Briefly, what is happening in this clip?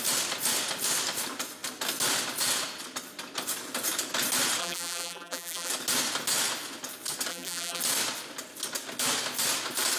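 Power hammer pounding steel held in a forming tool, with rapid repeated blows that come in bursts and slow briefly between them.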